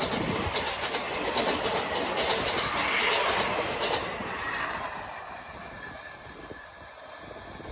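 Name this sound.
train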